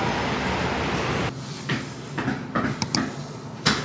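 Steady outdoor background noise that drops away about one and a half seconds in. A quieter room follows, with a few sharp clicks and taps of small objects being handled, three of them close together near the end.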